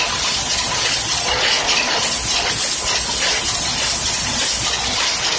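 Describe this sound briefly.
Cigarette soft-pack packing machine running fully automatic: a loud, steady mechanical clatter of rapid ticks over a hiss.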